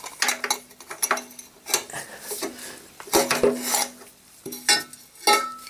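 Metal clinks and knocks of a combination spanner and loose nuts against the car's front chassis as the nuts holding the upper leaf spring are undone. The knocks are irregular, and some ring briefly.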